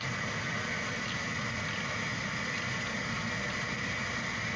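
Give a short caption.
Steady flight-deck noise of a CRJ 700 taxiing: its engines and air noise make an even hum and hiss, with a few faint clicks.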